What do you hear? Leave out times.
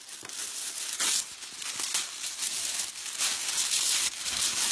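A cardboard box being opened.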